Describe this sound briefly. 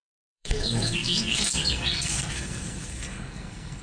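Small birds chirping, many short high calls that bend up and down, over a low steady background noise with scattered clicks.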